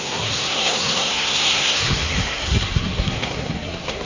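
Firework ground fountain hissing steadily as it sprays sparks, swelling to its loudest about one and a half seconds in. Wind rumbles on the microphone from about two seconds in.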